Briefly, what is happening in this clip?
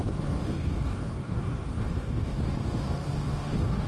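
Yamaha FZ1's inline-four engine running as the motorcycle is ridden on the road, mixed with wind noise on the microphone.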